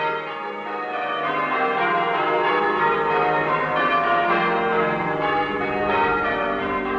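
Church bells pealing: many bells struck one after another, their tones overlapping and ringing on.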